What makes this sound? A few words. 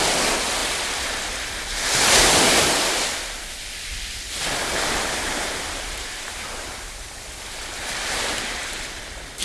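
ocean waves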